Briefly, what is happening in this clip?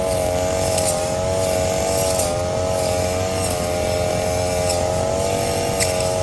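Engine brush cutter running at high revs while cutting grass, its pitch wavering slightly as the load changes, with occasional ticks.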